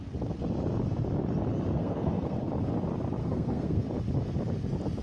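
Wind buffeting a phone microphone: a loud, steady, rumbling rush that swells about half a second in.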